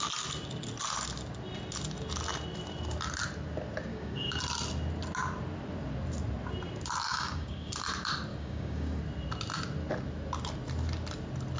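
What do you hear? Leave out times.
Small candy-coated chocolates clicking and rattling against each other and a small plastic bottle as they are poured between the bottle and a hand.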